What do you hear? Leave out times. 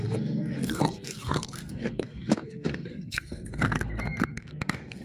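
Close-miked biting and chewing of a crumbly white food: a dense run of crunches and crackles.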